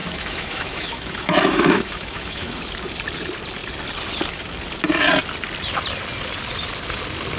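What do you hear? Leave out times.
Cooking in a large pot of thick masala gravy: a steady sizzling simmer as marinated whole chickens are tipped in, with a few sharp knocks and plops.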